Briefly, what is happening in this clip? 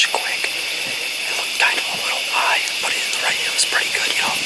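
A man whispering in short, breathy phrases close to the microphone.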